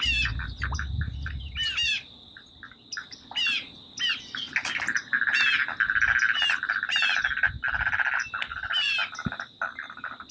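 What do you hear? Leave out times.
Wetland birds calling over and over, short squawky calls that sweep in pitch, over a steady thin high tone.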